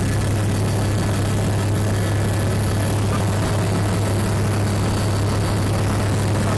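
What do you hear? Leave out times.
Helicopter in flight heard from inside the cabin: a loud, steady drone of rotor and turbine with a strong low hum and a faint high whine over it.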